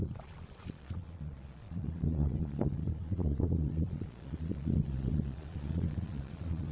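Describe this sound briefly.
Wind buffeting the phone's microphone in gusts, over the wash of sea surf.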